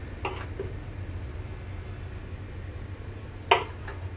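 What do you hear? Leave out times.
A metal utensil clinks against a cooking pan as eggplants are lifted out onto a plate.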